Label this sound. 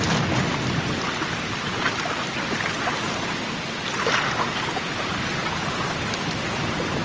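wind and water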